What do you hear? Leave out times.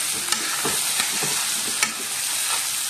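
Broiler chicken pieces sizzling as they fry in a wok, with a spoon stirring and scraping against the pan and a few sharp clicks.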